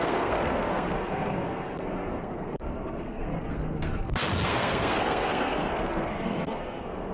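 Fire from 152 mm 2S3 Akatsiya self-propelled howitzers: two very loud shots about five seconds apart. Each shot is a sharp blast that dies away in a long rumble over several seconds.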